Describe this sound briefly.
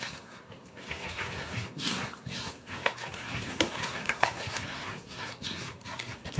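Flour batter being mixed with water in a clay bowl: wet sloshing and stirring with many irregular clicks and knocks.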